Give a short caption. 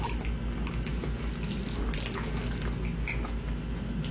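Close-miked chewing of creamy chicken alfredo pasta: soft wet mouth sounds and scattered sharp little clicks, over a steady low hum.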